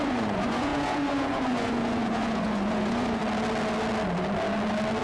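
Citroën Saxo autocross prototype's engine at race pace, heard on board. The revs drop about half a second in as the car slows into a bend, stay lower through it with a brief dip, and climb again near the end as it accelerates out.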